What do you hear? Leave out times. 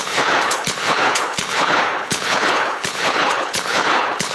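CMMG Guard 45 ACP blowback carbine with a 16-inch barrel and muzzle brake, firing.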